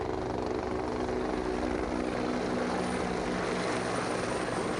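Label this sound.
engine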